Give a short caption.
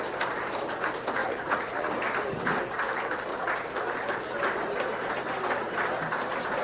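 Audience applauding: many hands clapping in a steady patter from a small seated crowd.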